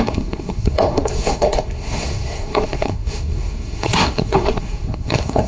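Small toys being handled in a wooden dollhouse: scattered light clicks and knocks, the sharpest about three and a half seconds in.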